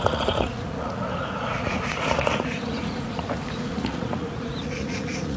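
Outdoor campsite ambience with a steady buzzing hum, of the kind heard from insects, under it. A few light clicks and knocks come about half a second to half a second in, and faint high chirps come near the end.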